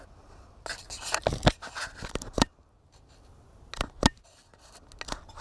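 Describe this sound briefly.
Fingers handling a GoPro camera right against its microphone: irregular sharp clicks and taps with scraping and rubbing in between.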